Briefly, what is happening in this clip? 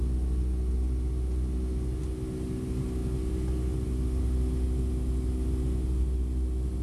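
Boeing 757-200's jet engines at climb power, heard inside the cabin: a steady, loud low rumble with a steady hum above it and a rush of airflow noise. The rumble dips briefly a few times.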